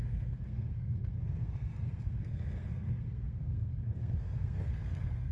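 Steady low rumble at the water's edge, with a faint hiss of rippling water and a few small clicks.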